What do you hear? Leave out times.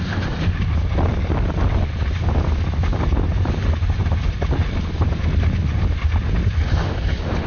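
Steady wind buffeting on a helmet-mounted action camera's microphone, a deep continuous rumble, with water rushing and slapping under a windsurf board sailing through chop.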